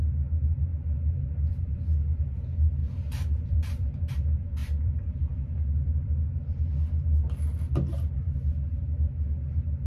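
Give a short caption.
Electric fan running with a steady low hum.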